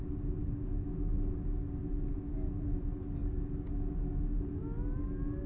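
Airbus A330 jet engines at taxi power, heard inside the cabin: a steady hum over a low rumble. About four and a half seconds in, a separate tone rises and then falls away.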